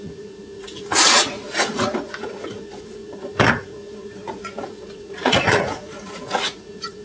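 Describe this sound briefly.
Objects being handled inside an open refrigerator.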